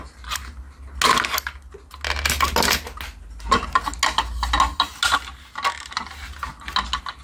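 Light plastic clicks and scrapes of a toy car's friction-motor gearbox being handled and opened by hand, its plastic housing cover coming off the gears and flywheel.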